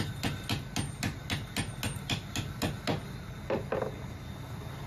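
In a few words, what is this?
hammering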